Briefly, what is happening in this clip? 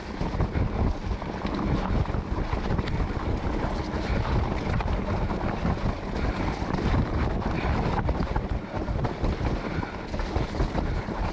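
Specialized Turbo Levo electric mountain bike riding down a wet, muddy, rooty trail: a steady rush of tyre and trail noise with constant rattling and knocking from the bike over the bumps.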